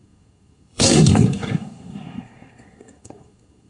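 A single shot from a Henry X Model lever-action rifle in .45-70 Government about a second in, followed by a rolling echo that dies away over about a second and a half. Two faint clicks follow near three seconds.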